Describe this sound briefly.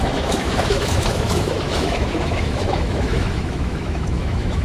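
Wind rushing over an outdoor microphone beside the sea, with water washing against jetty rocks.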